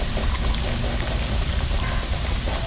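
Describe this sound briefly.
Wind rumbling on the microphone over the steady hiss of a lawn sprinkler's spray.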